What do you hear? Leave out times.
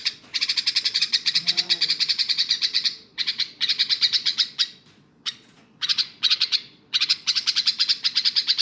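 Caged bulbul chirping loudly in a rapid, almost unbroken chatter of short, high notes, with only brief pauses.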